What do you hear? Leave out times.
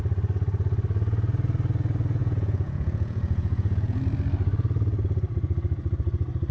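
Engine of a Honda ATC 250SX three-wheeler, a four-stroke single, running steadily while riding a dirt trail.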